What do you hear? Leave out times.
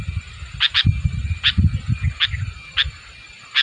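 Sooty-headed bulbul calling over and over.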